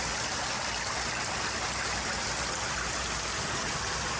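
Cooling tower water falling from the fill into the basin like heavy rain: a steady splashing that does not change.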